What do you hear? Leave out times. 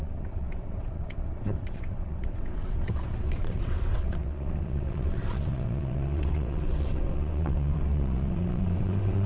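A car driving on snowy, slushy streets, heard from inside the cabin.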